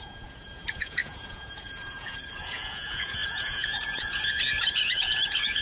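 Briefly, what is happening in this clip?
Natural grassland ambience.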